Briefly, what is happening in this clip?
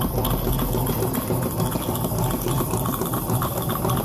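Miniature live-steam beam engine of a Sakrausky toy locomotive running free with its wheels lifted off the track: rapid, even mechanical chatter of exhaust beats and linkage.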